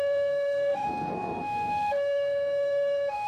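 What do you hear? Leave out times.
Railway level-crossing siren sounding its two-tone warning.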